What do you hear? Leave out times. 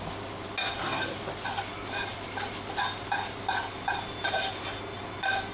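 Metal spatula scraping and clanking against a frying pan as hot stir-fried pad kaprao is scooped out, with a light sizzle.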